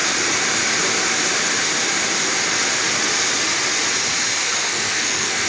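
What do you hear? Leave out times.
Pressurised nitrogen blowing R141b flushing solvent and vapour out of the open end of an air conditioner's refrigerant liquid line, a loud, steady hiss of gas and spray. This is the purge stage of flushing a blocked indoor-unit circuit, with solvent still being driven through before only gas comes out.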